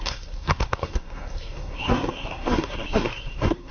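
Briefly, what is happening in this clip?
Close-miked chewing of crunchy food, a crumbly green ball.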